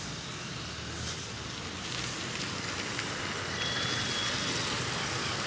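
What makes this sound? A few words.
road traffic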